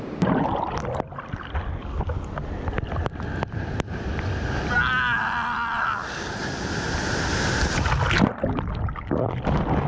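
Surf breaking and water sloshing and splashing against a camera held at the water surface, with sharp clicks of water hitting the housing. Near the end the camera dips under and the sound turns muffled.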